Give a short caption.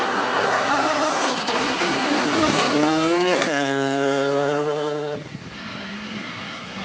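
Rally cars at full throttle on a gravel stage, one after another: engines revving high and dropping sharply with each gear change and lift. The sound cuts abruptly between passes several times.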